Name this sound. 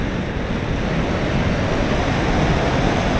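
wind noise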